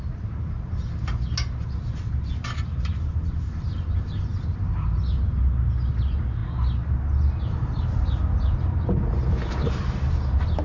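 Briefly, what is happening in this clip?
Irregular metallic clicks, knocks and clanks from hand work on a car's engine and a floor jack underneath it, over a steady low rumble.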